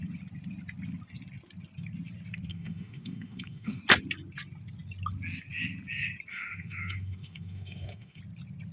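Water dripping and splashing off a fishing net as it is hauled into a boat, with one sharp knock about four seconds in.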